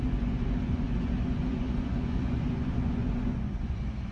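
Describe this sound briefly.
Scania N230UB bus running, heard from inside the passenger saloon.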